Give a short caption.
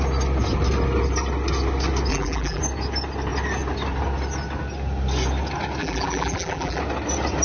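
Diesel engines of heavy earthmoving machinery running steadily under load.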